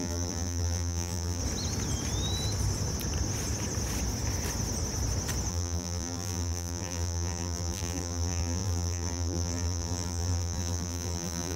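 Insects trilling in a steady, high-pitched chorus, faint, over a low rumble. Twice, about one and a half seconds in and again near the end, a short curling chirp cuts through.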